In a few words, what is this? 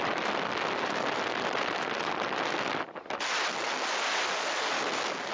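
wind noise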